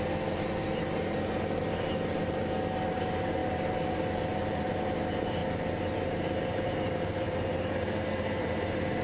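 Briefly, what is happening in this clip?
Vehicle engine running steadily, a constant hum with no change in pitch or level.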